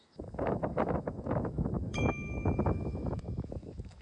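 Wind buffeting the microphone in loud gusts. About halfway through, a single bright ding rings on for a second or so, like an edited chime for an on-screen title.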